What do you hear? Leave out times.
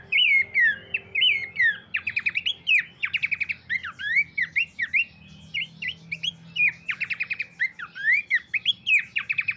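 Pelanduk semak babbler singing a fast, continuous run of loud chirping whistled notes that swoop up and down.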